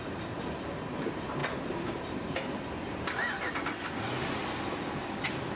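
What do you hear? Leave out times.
Freight cars of a long mixed freight train rolling past.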